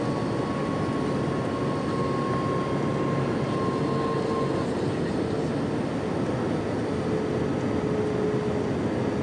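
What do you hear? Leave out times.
Cabin noise of an Airbus A319 in flight: a steady roar of airflow and engines under a droning engine hum whose pitch shifts slightly up and down a few times.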